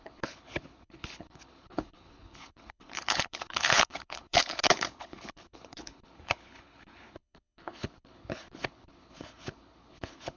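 Paper trading cards being slid and flipped against one another, many small clicks and snaps. About three to five seconds in comes a louder stretch of crinkling and tearing, the sound of a card pack's wrapper being torn open.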